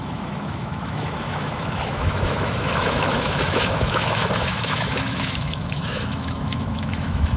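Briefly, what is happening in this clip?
Water splashing and trickling as a black Labrador retriever swims and wades through shallow water on a retrieve.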